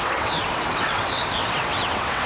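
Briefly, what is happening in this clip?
Steady light rain falling on a yard.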